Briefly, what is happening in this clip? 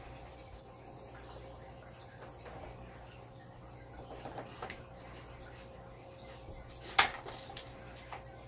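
A puppy working a plastic treat-puzzle toy with its nose: scattered light plastic clicks and knocks as the blue cylinders are pushed and turned on their frame.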